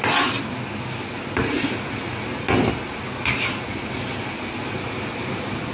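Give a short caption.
Kitchen knife chopping chicken, mushrooms, long beans and garlic on a wooden chopping board.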